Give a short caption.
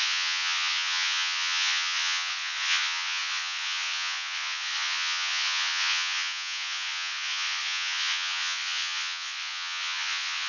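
Steady rushing hiss of wind and water noise on a small boat under way, thin and without any low rumble.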